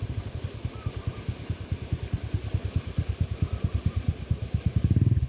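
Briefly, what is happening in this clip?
A small engine running steadily, slowly growing louder.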